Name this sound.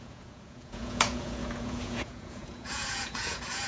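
toy motor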